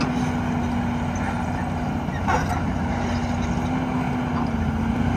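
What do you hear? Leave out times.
Volvo EC210B hydraulic excavator working: the diesel engine runs under load with a steady hydraulic whine that dips and rises slightly in pitch as the boom, arm and swing are operated.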